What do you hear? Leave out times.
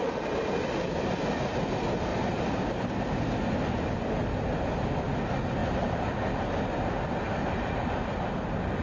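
Freight train cars rolling by on the rails.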